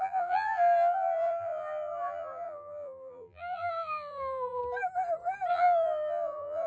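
A miniature beagle howling: three long howls, each sliding slowly down in pitch, the middle one shorter than the others.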